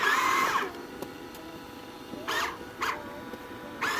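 Electric motors of a radio-controlled Bobcat tracked skid steer whirring in short bursts as it drives and lifts its bucket: a long whine at the start, then three short ones, each rising and falling in pitch.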